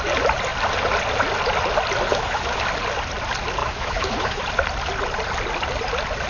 Lithuania, Utena, river in oak wood
sitting o the shore of small river in the oak wood